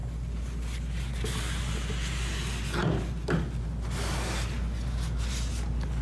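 Cloth rubbing with a soft hiss over a steady low room hum. Two light knocks, about half a second apart, come near the middle.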